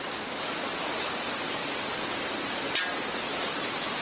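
Steady rushing noise, with one sharp click about three seconds in.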